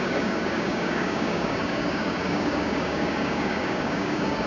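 Steady drone of factory machinery and ventilation in a plywood mill, an even noise that neither rises nor falls.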